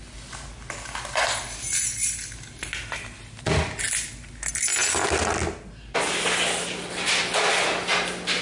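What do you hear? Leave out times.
Small objects being handled and set down on a hard surface: a series of knocks, clunks and rustles.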